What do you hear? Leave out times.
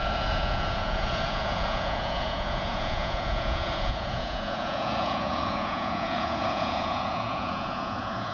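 Giant radio-controlled Eurocopter EC145 scale model helicopter in flight: its model turbine engine whining steadily over the rotor noise. The whine bends up and down in pitch as it passes by.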